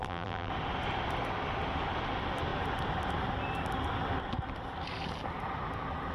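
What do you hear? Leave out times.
High-speed passenger catamaran's engines running as it manoeuvres into harbour: a steady drone with a whine on top.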